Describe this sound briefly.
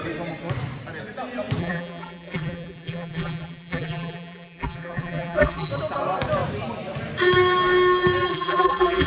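A basketball bouncing on a sprung indoor hall court under player chatter.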